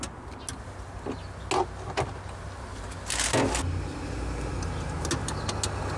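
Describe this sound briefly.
Scattered clicks, knocks and rattles of hand work on a car's interior: a socket wrench on a floor bolt, plug connectors being fitted, and plastic trim panels being handled and pressed into place.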